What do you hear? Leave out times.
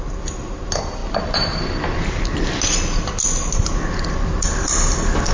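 Light clinks and taps of laboratory glassware: a glass dropper touching the neck of a reagent bottle and a glass test tube, each clink with a brief high ring.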